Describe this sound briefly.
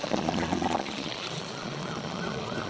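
Small boat's outboard motor running under way, with water rushing along the hull and a few knocks.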